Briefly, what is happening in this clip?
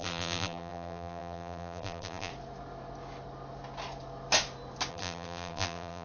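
Welding machine humming steadily, broken by a series of short crackling bursts as small welds are laid.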